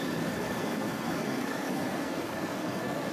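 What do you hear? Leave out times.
Tractor-drawn Grimme potato harvester running in the field.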